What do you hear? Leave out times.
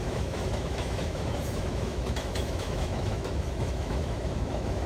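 New York City subway train running on elevated track: a steady rumble with the clickety-clack of wheels over rail joints.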